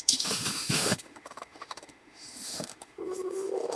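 Cardboard box being handled and opened by hand: scraping and rustling of cardboard, loudest in the first second, followed by fainter sliding and a short hiss.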